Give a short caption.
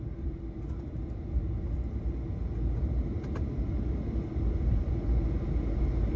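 Airliner cabin noise during the landing rollout and taxi.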